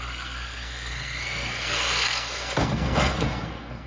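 RC monster truck's electric motor whining as it accelerates, rising in pitch for about two seconds. Then come a couple of sharp knocks and clatter as the truck lands in and against the garbage can, with another hit at the very end.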